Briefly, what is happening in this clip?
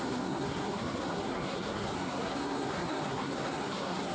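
Steady rush of heavy surf breaking against the shore.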